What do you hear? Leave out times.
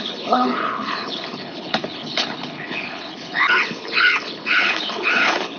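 Leaves and branches rustling as ripe jackfruits are twisted off the trunk by hand.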